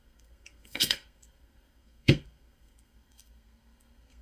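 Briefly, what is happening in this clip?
Pliers working apart a beaded necklace.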